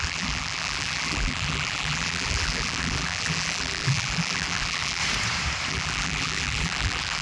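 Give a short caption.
Small wind-driven waves washing and lapping against a rocky reservoir shore, a steady watery hiss, with wind buffeting the microphone in low, uneven rumbles.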